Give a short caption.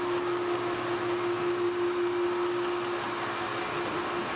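Gnutti rotary transfer machine running with its hydraulic power unit on: a steady mechanical hum with one constant, unchanging tone.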